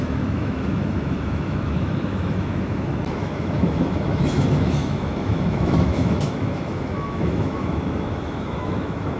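Regional train running, heard from inside the carriage: a steady low rumble from the wheels on the track, with a few sharp clicks partway through.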